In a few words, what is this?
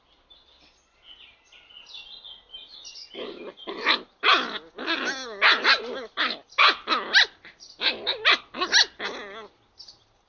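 puppy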